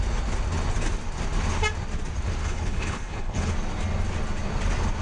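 Mitsubishi BM 117 bus running at speed, a steady low engine rumble with road noise heard inside the cabin. A short horn toot sounds about one and a half seconds in.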